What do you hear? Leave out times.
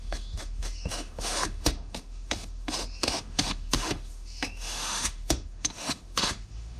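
Hand work on a metal moulding box of greensand: a metal bar scraped and knocked against the flask, giving many sharp clicks and scrapes.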